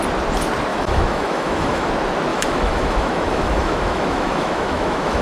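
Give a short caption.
Creek water rushing steadily through a riffle around a kayak.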